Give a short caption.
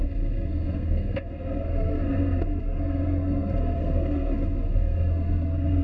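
ATV engine running steadily as the quad rides over a rough, rocky dirt trail, with a couple of sharp knocks from the bumps.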